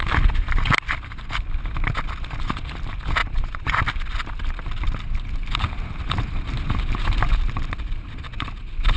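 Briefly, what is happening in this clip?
Mountain bike ridden fast down a rough dirt singletrack: constant irregular rattling and knocking as the bike jolts over bumps and stones, with tyre noise on the dirt and a low rumble, heard through a GoPro carried by the rider.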